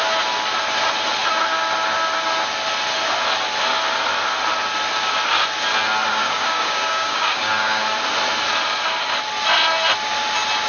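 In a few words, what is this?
router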